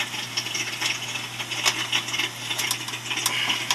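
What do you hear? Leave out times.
Scattered light clicks and knocks from hands working on a plastic Eheim 2217 canister filter as it is shut down and its lid worked at, over a steady low hum.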